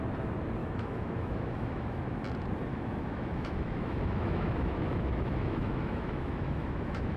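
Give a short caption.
Steady, loud wind rush over the microphone of a wing-mounted camera on a hang glider in flight, with a few faint ticks.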